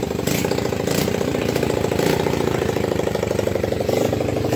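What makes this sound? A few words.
motorcycle engine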